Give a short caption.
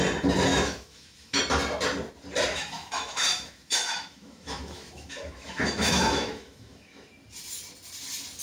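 Syrian hamster crunching and nibbling dry rolled oat flakes up close: quick, sharp crackling crunches in bunches, with quieter pauses between them.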